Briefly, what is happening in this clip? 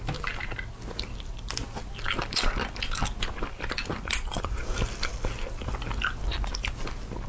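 Eating sea snails in spicy sauce: sucking the meat out of the shells and chewing it, a continual run of short wet smacks and clicks.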